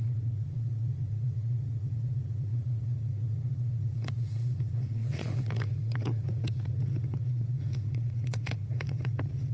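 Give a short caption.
A steady low hum with scattered light clicks and scrapes on top.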